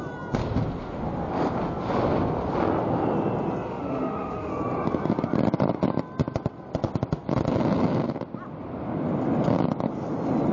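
Large aerial fireworks shells bursting overhead in a continuous rumble of booms, with a rapid run of sharp crackling bangs about five to seven seconds in.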